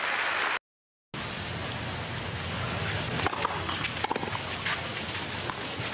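Tennis crowd applauding, cut off abruptly by a brief dropout about half a second in. Then a steady crowd hum with the sharp pops of racquets striking the ball in a rally.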